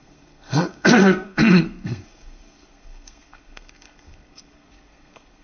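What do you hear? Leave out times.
A man clearing his throat.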